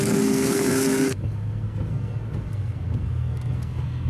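Car interior while driving: loud road and wind hiss with a steady whine, cut off abruptly about a second in and replaced by a quieter, low steady engine drone with a few faint ticks.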